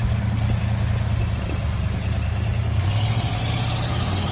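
The 383 stroker V8 in a 1985 Toyota 4Runner runs steadily under load as the truck crawls through a mud hole. A higher whine joins about two and a half seconds in.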